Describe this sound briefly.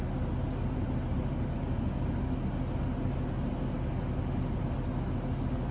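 City bus engine and drivetrain heard from inside the passenger cabin as a steady low hum.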